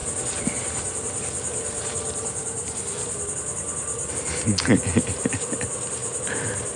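Insects trilling steadily outdoors: a continuous high-pitched, rapidly pulsing chorus. A short, louder sound breaks in about four and a half seconds in.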